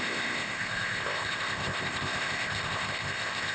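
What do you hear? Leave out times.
Engine of a small caged dirt-track race car running steadily at racing speed, heard from a camera mounted on the car.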